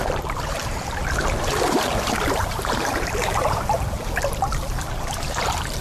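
Water sloshing and swishing around the legs of someone wading through shallow water, with a louder splash a little over one and a half seconds in.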